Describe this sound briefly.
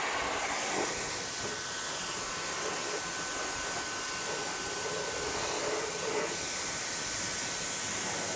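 Pressure washer spraying a high-pressure jet of water onto a tractor's tyre and metal frame, a steady hiss of spray with a faint steady whine under it. The spray sound changes as the jet moves between surfaces.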